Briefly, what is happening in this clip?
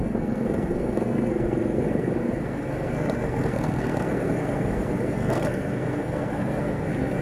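Motorcycle engine running while riding in traffic, with steady wind rush on the microphone and other vehicles passing.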